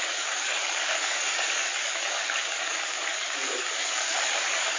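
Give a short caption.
Hot oil sizzling steadily in a wok as fresh mint leaves fry with curry leaves and cumin seeds.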